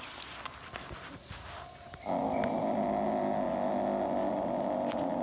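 Asian leopard cat growling low and steadily over the chick it is eating, guarding its prey. The growl starts about two seconds in and holds for nearly four seconds before stopping.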